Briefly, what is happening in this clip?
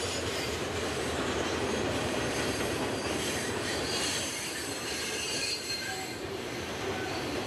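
Freight train cars (boxcars, covered hoppers and tank cars) rolling steadily past on steel rails, a continuous loud rumble with high-pitched wheel squeals that come and go.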